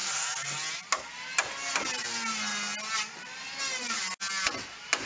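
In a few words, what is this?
mallet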